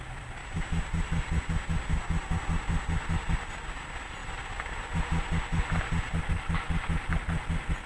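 Low pulsing rumble of street noise that comes and goes, with a Tatra tram approaching out of an underpass on its rails and a few light clicks toward the end.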